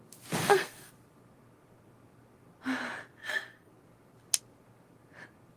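A woman's sharp, loud gasp about half a second in, then two shorter breathy gasps a little later. A single sharp click comes near the end.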